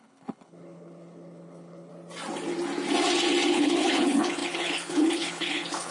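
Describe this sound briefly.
Toilet flushing.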